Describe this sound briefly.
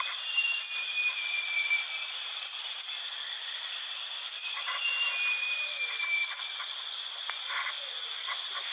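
Red-capped flowerpecker calling.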